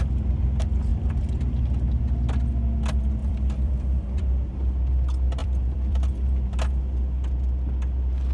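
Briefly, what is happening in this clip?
Chevrolet Blazer ZR2 running along a snowy trail: a steady low rumble of engine and drivetrain.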